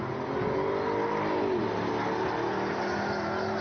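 Drag-racing cars at full throttle down the strip, the engine note loud and steady, its pitch dropping once about one and a half seconds in.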